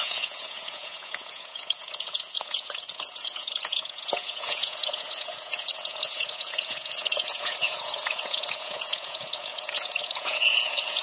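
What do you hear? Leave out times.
Turmeric-coated small whole fish frying in hot oil in a kadai.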